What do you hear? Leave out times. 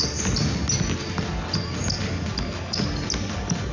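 Basketball dribbled hard and fast on a hardwood gym floor, the bounces coming in a quick, steady rhythm.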